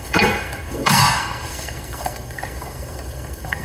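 Two sharp metallic clinks from an egg-poacher cup knocking against the pan as poached eggs are tipped out. The second clink is louder and rings briefly.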